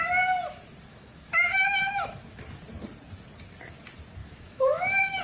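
Domestic cat meowing three times, begging for food: three drawn-out meows a second or two apart, the last rising then falling in pitch.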